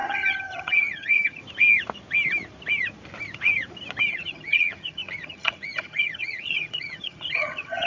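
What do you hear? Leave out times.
Goslings and young chicks peeping almost continuously in short high chirps while feeding.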